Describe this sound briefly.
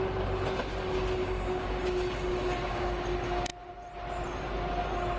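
Passenger train passing through a station.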